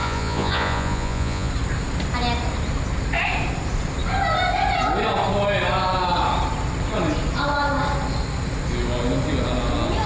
大同鄉崙埤村, Yilan County - Children and teachers
Children and teachers, Children are learning inline wheels, Traffic Sound, At the roadside
Sony PCM D50+ Soundman OKM II